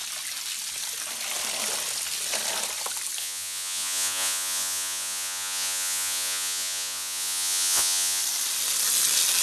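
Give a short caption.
Garden hose spray nozzle spraying water onto a window air conditioner's finned coil, rinsing the dirt out of it.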